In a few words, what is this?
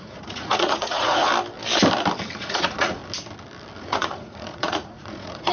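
spinning top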